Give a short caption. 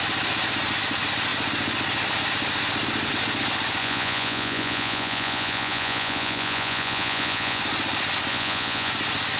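Band sawmill running steadily, its blade sawing through a teak log.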